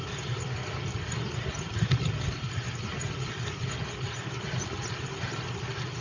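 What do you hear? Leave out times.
Cyclocross bike being ridden during a race: an uneven low rumble of tyres over rough ground.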